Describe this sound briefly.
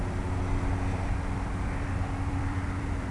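Small RC airplane rolling along pavement, heard from its onboard camera: a steady rumble with a low hum.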